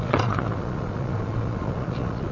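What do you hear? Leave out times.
A plastic cooler box being handled.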